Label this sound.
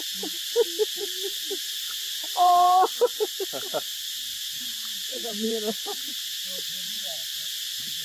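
animal call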